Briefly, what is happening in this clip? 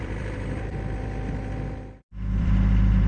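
Excavator engine running steadily under load, heard from inside the operator's cab.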